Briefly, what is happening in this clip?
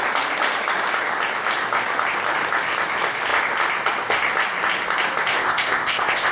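Audience applauding.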